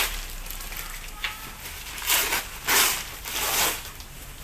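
Paper parcel wrapping being torn open by hand: about four short ripping and crinkling sounds, the louder three in the second half.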